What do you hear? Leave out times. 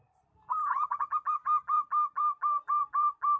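Zebra dove (perkutut, a local Indonesian bird) singing loudly.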